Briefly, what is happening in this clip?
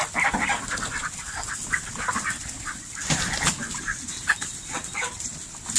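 Domestic geese honking again and again, with ducks and chickens calling among them.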